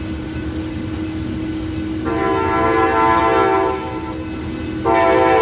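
Locomotive air horn of an approaching Amtrak San Joaquin train, sounding two long blasts, the first about two seconds in and the second near the end, over a steady low rumble.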